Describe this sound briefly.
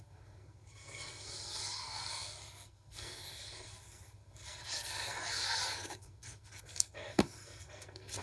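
Paper rustling and rubbing as hands fold, slide and smooth a large paper envelope pocket.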